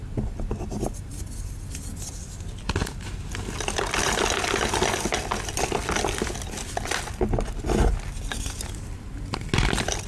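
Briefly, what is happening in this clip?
Fingers crushing dry re-formed gym chalk blocks.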